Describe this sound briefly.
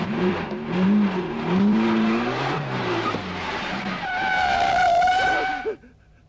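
Motorcycle engines revving up and down over and over, with tyre skidding.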